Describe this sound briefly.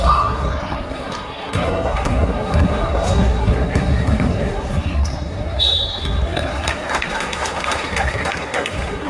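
Basketball dribbling with repeated thumps on a hardwood gym floor, sneakers squeaking, and spectators chattering in the echoing gymnasium.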